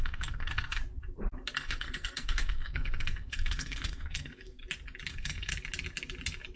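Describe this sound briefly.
Continuous rapid typing on a C21 numpad mechanical keyboard fitted with vintage Wyse Cherry MX Black linear switches, lubed and filmed, in an aluminium plate: a dense run of key presses and clacks.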